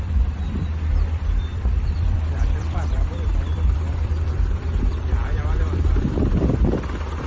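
Indistinct voices over a steady, loud low rumble.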